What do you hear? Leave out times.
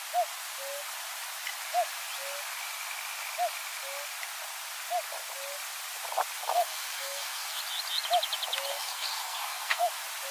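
Common cuckoo calling its two-note "cuck-oo".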